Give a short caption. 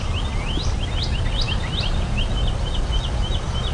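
Outdoor ambience of wind rumbling low on the microphone.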